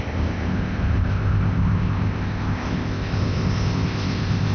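Steady rumble of passing road traffic, with a low engine drone that grows louder toward the end.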